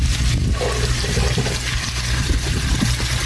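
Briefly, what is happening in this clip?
Pork belly and garlic scapes sizzling in a frying pan on a portable butane burner, a steady frying hiss over a continuous low rumble.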